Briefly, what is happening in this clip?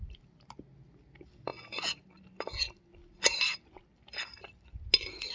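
A metal fork clinking and scraping against a plate in sharp, irregular clicks, with chewing in between.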